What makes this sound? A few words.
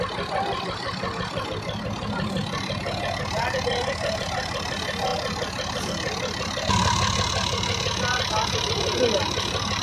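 tractor engine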